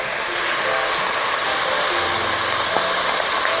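Meat, onion and garlic sizzling in a pot on the hob, a steady quiet hiss, with a few light taps near the end.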